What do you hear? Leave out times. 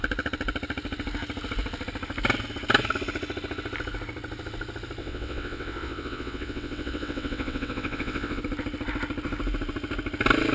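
Suzuki LTZ400 quad's single-cylinder four-stroke engine running quietly.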